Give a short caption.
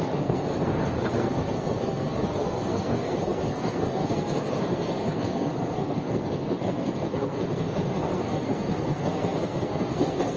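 Indian passenger train running at speed, heard from an open coach door: a loud, steady rumble of wheels on rails with scattered faint clicks.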